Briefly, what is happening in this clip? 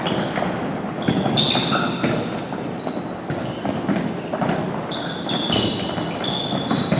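Handball practice on an indoor court: balls bouncing and thudding on the wooden floor, with sports shoes squeaking and players' voices calling out, echoing in a large hall.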